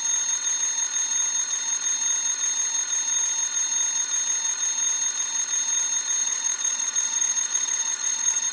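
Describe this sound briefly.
Electric alarm bell ringing continuously with a fast, even ring.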